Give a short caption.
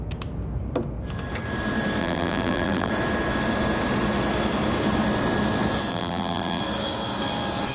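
Table saw with a dado blade set starting up and cutting rabbets across the ends of drawer fronts and backs.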